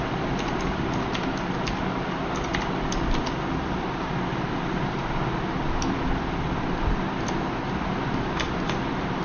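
Computer keyboard typing: irregular short runs of key clicks with pauses between them.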